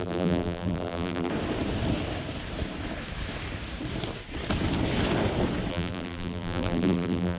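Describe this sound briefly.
Wind rushing over a body-worn camera's microphone while snowboarding downhill, mixed with the snowboard scraping over choppy, cut-up snow; the noise rises and falls in uneven swells.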